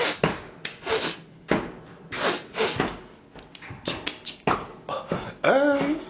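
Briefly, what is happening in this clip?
Beatboxing.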